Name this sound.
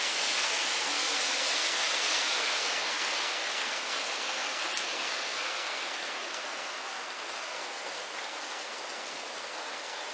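rain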